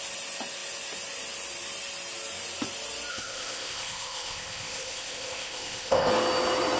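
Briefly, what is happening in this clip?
Bagless vacuum cleaner running steadily with a high whine over its rushing airflow.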